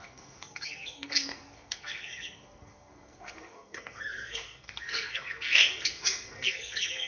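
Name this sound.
parakeet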